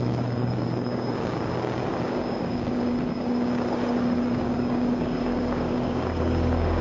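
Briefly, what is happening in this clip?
Brushless electric motor and propeller of an E-flite Apprentice S15e RC plane running at a steady pitch, heard from a camera strapped to the airframe, with wind rushing over the microphone.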